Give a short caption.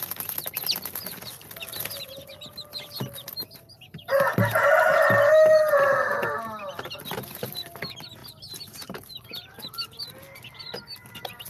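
Young chicks peeping in short, high chirps.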